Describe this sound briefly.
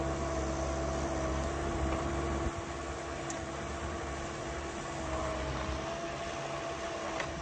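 Vermeer tracked mini skid steer's engine running steadily under load while its grapple pushes through brush and logs, with wood crushing and splintering. The engine's pitch wavers slightly and the overall level drops a little late on.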